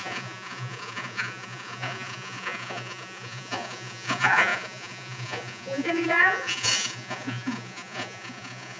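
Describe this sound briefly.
Banana-leaf parcels of lote fish (Bombay duck) sizzling on a hot flat metal pan over a gas burner, with scattered clicks and scrapes of metal tongs moving them.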